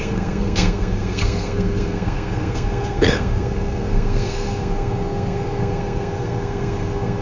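ET2M electric train standing at a platform with its doors open: a steady electrical hum with several fixed tones, broken by a few small clicks and one sharper click about three seconds in.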